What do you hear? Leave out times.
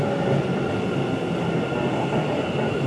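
Hanshin 1000 series electric train running, with the whine of its Mitsubishi IGBT-VVVF inverter and traction motors over the rumble of the wheels.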